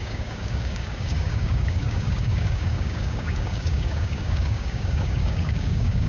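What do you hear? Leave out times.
Steady rain falling on a rooftop, with scattered drops ticking sharply.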